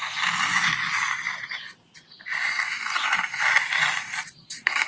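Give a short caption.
Metal dip-pen nib scratching across watercolour paper as it draws long ink lines, in three drawn-out strokes.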